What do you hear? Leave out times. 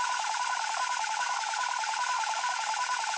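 Hand-held gas torch flame hissing while brazing a wire frame.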